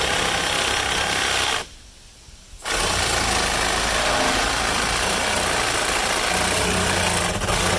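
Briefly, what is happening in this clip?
An engine running steadily.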